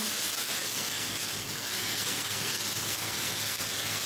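Thin plastic trash bag liners rustling and crinkling as they are handled and pushed through one another. The rustle is loudest in the first second, then soft.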